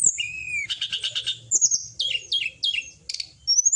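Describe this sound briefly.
Hill blue flycatcher (tledekan gunung) singing energetically: a long, varied run of clear whistled phrases, rising and falling sweeps and rapid trills, broken by short pauses.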